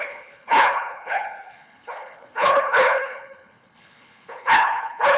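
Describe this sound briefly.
German shepherd barking loudly, about ten sharp barks in three quick bunches.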